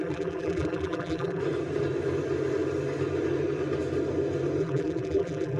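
Sears Craftsman garage door opener motor running steadily as it drives the door, heard played back through computer speakers.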